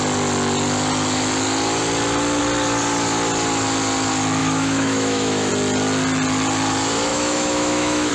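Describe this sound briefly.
Car engine held at high revs during a burnout, heard from inside the cabin. The pitch sags and recovers a couple of times.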